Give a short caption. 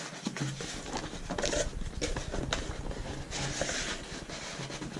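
Plastic packaging crinkling and rustling, with styrofoam and cardboard handled in irregular bursts as a boxed rock tumbler is unpacked.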